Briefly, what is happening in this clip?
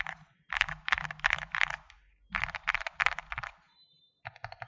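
Typing on a Finalkey V81 Plus mechanical keyboard with lubed Gateron Milky Yellow Pro linear switches and XDA PBT keycaps.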